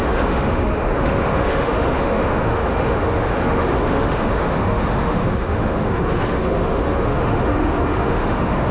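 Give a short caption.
Loud, steady rumble of wind on the microphone and the rolling noise of fat-bike tyres on a packed dirt road during a fast downhill run, with a few small ticks from grit and gravel.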